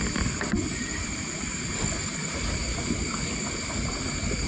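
Water sloshing as a person wades through a shallow river, with two sharp knocks close together a little under a second in. A steady high insect trill runs underneath.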